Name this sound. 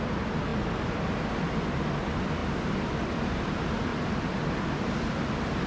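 train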